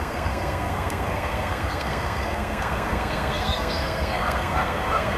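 Steady low outdoor rumble with a few short bird chirps, most of them in a quick cluster a little after halfway.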